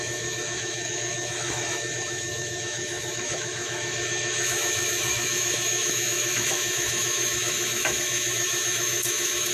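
Cream sauce heating in a nonstick pot while a wooden spatula stirs it: a steady hiss with a faint low hum, and two light clicks about two-thirds of the way through.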